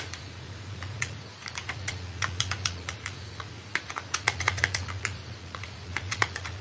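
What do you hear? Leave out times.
Key presses on a Casio fx-991ES PLUS scientific calculator: quick, light plastic clicks in short irregular runs as a number and a sum are typed in. A faint steady low hum runs underneath.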